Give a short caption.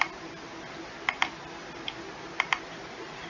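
Sparse clicking of laptop keys or mouse buttons, in small quick groups of two to four clicks, a handful of times, over a faint steady hum.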